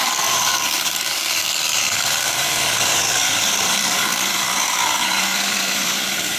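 Cordless drill running steadily, boring a hole into a PVC vent pipe, then stopping suddenly near the end.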